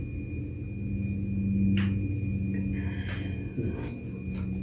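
A person drinking from a plastic water bottle, followed in the second half by a few sharp clicks and crackles of the plastic as the bottle is lowered and handled. A steady low hum runs underneath.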